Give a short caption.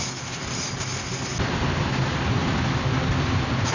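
Metal-stamping presses clattering with rapid, uneven metal knocks as they form metal bulb-holder caps.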